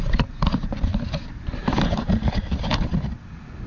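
Close handling noise: a run of clicks, knocks and scraping over a low rumble, going quieter about three and a half seconds in.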